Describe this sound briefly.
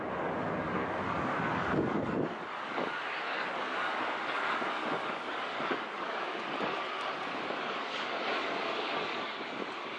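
Jet engines of a Boeing 747-400 on final approach.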